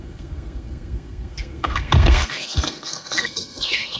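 Paper pages of a hardcover picture book rustling and crackling as they are turned by hand. The rustle starts about two seconds in, after near silence.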